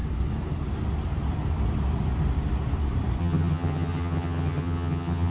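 Steady low rumble of background noise, even throughout, with nothing standing out above it.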